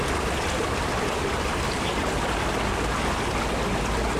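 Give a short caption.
Water of a shallow rocky stream running steadily over stones.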